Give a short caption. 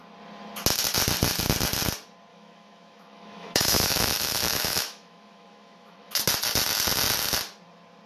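Eastwood MIG 175 welder laying short MIG tack welds on a steel grate.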